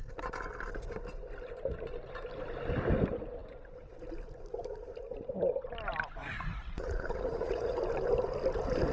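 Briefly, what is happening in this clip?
River water rushing and gurgling, heard underwater during a spearfishing dive, with a steady low hum and a few sharp knocks.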